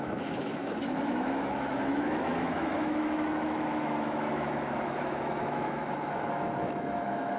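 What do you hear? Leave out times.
Heavy diesel engines working: the wheel loader's engine revs up and down in pitch as it lifts a bucket of manure, with the Zetor Crystal 10145 Turbo tractor running alongside.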